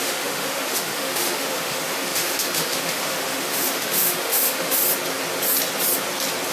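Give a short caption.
Aerosol spray-paint can spraying in short hissing bursts.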